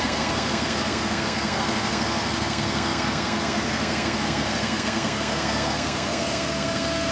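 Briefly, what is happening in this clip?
New Holland compact tractor's diesel engine running steadily while its front loader works.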